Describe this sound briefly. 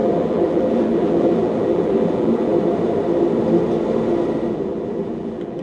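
Electric rack-railway train of the Wengernalp line running steadily, a hum with several steady tones over a rumbling noise.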